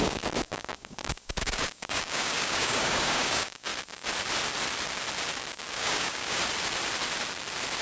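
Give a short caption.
Radio static from an analog FPV video receiver as the downlink breaks up.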